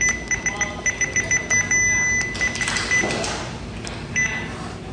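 Beeper of a Kyocera TASKalfa 3212i copier's touch-screen control panel: a fast run of short beeps on one pitch, about five a second, then a longer held beep about two seconds in and a few more short ones. A brief burst of noise comes around three seconds in, and a single beep comes near the end.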